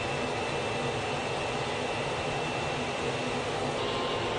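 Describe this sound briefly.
Electric blower forcing air through a pipe into a charcoal-fired furnace: a steady rush of air and fire with a motor whine, which shifts slightly in pitch a few times. The furnace is at full blast, melting aluminium cans in a cast-iron crucible.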